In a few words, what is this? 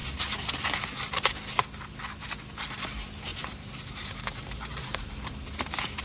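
scratching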